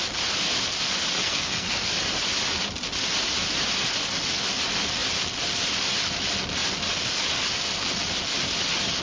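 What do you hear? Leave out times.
Heavy rain hitting a car's windshield and roof while driving, with tyres hissing on the wet road.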